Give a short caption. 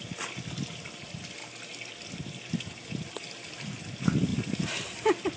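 Steady trickle and splash of swimming-pool water running.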